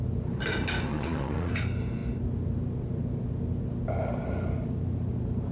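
A man's three short breathy vocal sounds, like gasps or heavy breaths, over a steady low hum.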